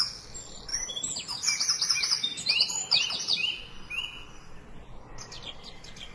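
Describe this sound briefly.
Songbirds singing: fast high trills and runs of quick repeated chirps, in phrases with short lulls between them.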